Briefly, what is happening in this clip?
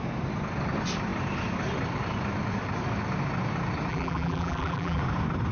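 Diesel engine of a Hino coach bus running steadily as the bus moves past close by.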